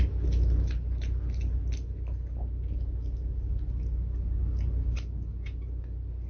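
Pomeranian chewing and biting a hard probiotic stick treat: irregular crisp crunches and clicks, thicker in the first half, over a steady low hum.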